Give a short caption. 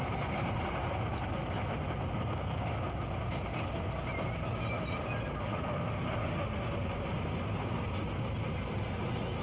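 Steady running noise heard from inside a moving LRT Line 1 light-rail car: wheels on rails with a faint whine over it.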